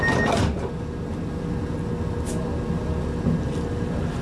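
Train's sliding passenger doors shutting: two knocks in the first half second as a steady high tone stops, then the carriage's steady low hum.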